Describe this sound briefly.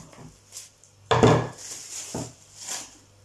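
Plastic cling film being torn and handled over a wooden chopping board: irregular crinkling and rustling.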